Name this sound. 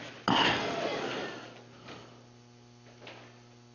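voice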